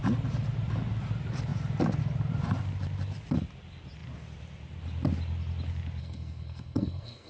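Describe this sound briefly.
Hands working a cardboard box and a thin wooden stick.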